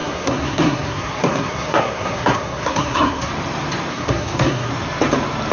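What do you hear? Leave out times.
Automatic cotter pin making machine (hydraulic wire bending machine) running: a steady hum under frequent, irregular metallic clanks and clicks as it feeds, straightens and bends steel wire.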